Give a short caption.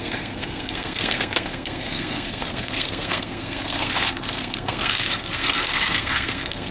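Paper taco wrappers crinkling as they are handled, in irregular crackles.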